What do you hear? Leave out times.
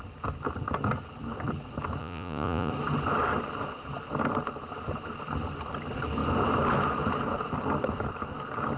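Wind buffeting the microphone over water rushing and splashing around a double surfski as it is paddled out through breaking surf, with irregular splashes from paddle strokes and waves.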